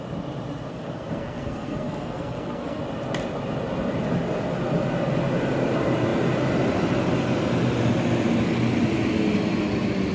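A tram rolls past close by on street rails, its wheels running on the track in a steady rumble that grows louder as it passes. A single sharp click comes about three and a half seconds in.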